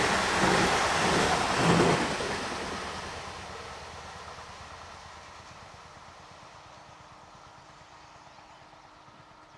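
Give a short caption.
Newag Impuls 45WE electric multiple unit passing over the level crossing.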